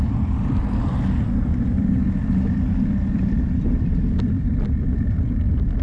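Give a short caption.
Wind buffeting the microphone of a bike-mounted camera as the bicycle rolls over asphalt, a loud, steady low rumble with a few sharp clicks from bumps.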